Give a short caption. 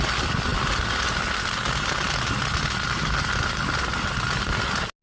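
Wind buffeting the microphone on a moving two-wheeler, over the running engines and tyre noise of the motorcycles riding side by side on the road.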